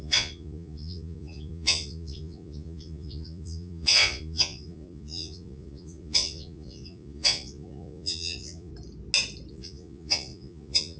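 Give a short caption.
A metal knife and fork clinking and scraping against a ceramic bowl as food is stirred and mixed, about a dozen sharp, irregular clinks. A steady low hum runs underneath.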